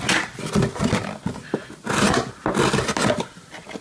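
Benchmade Griptilian folding knife blade slicing through a cardboard box in a series of rasping strokes with a few sharp clicks. The cutting stops shortly before the end.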